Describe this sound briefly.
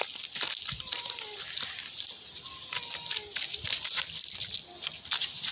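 Cast-net mesh rustling and crackling in irregular bursts as fish are worked out of it by hand on grass.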